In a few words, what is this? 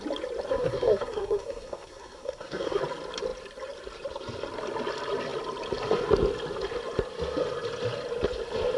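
diver bubbles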